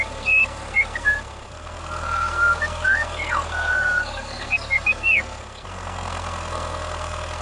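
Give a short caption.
Tractor engine idling with a steady low rumble and an even knocking rhythm.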